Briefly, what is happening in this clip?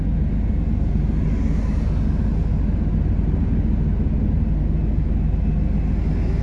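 Steady low vehicle rumble.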